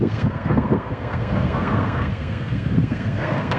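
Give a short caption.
Subaru Forester's flat-four engine working under load while its tyres scrub and squeal against the pavement, on a diagonal test with one wheel off the ground and losing grip.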